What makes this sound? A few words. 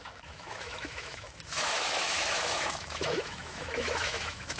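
snail shells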